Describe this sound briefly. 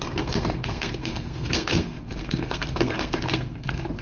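Scissors snipping across the top of a plastic dry cat food bag, a quick irregular run of short snips with the bag crinkling as it is cut open.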